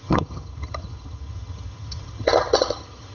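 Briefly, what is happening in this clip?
Small hand-tool handling noises while a screw extractor is worked into a broken screw.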